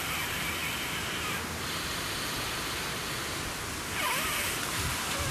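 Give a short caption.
A man's breath blown into the valve of a 7 cm self-inflating sleeping mat to top it up.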